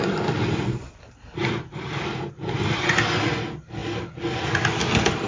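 A model railway wagon pushed along OO gauge track with a pen held against it, its wheels rolling on the rails and the pen rubbing and scraping across the baseboard, in about four strokes of a second or so each with short pauses between.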